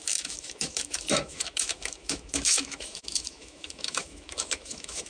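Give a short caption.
Ratchet clicking and metal tools clinking on bolts as the 12 mm bolts and nuts holding the intake manifold are undone, in many short ticks with a few louder clanks.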